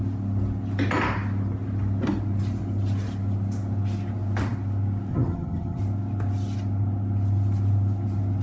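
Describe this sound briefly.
Steady machine hum with a low drone, and scattered small knocks and scrapes of a boning knife and reindeer ribs on a plastic cutting board.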